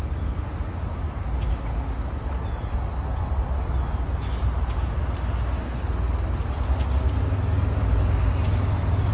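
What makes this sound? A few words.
ambient noise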